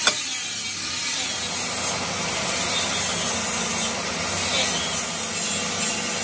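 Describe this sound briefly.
Metal lathe running, its cutting tool turning a steel plate held in the chuck: a steady scraping hiss of the cut over the machine's hum.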